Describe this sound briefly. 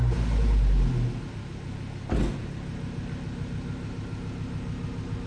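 Volvo C70 T5's turbocharged five-cylinder engine through a Jetex 2.5-inch cat-back exhaust on a 3-inch downpipe, revved in blips that rise and fall in pitch.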